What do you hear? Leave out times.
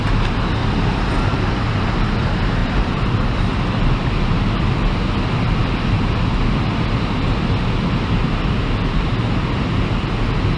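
Steady rushing noise of a river's current over shallow riffles, mixed with wind on the microphone, holding an even level throughout.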